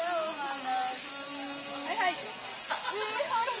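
A steady, high-pitched insect chorus that runs unbroken and does not vary in level.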